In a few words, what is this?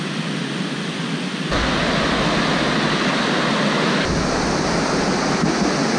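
stream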